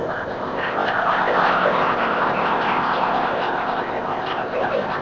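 Studio audience laughing, swelling about half a second in and holding loud.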